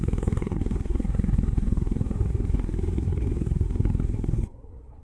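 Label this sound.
rumble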